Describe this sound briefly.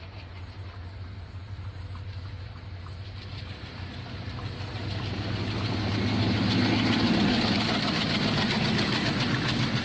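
Freight train passing.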